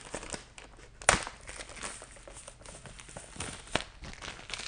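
Clear plastic wrap being peeled and pulled off a cardboard razor box, crinkling in irregular crackles with one louder crack about a second in.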